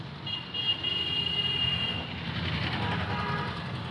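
Road traffic rumbling, with a vehicle horn sounding steadily for about a second and a half from about half a second in.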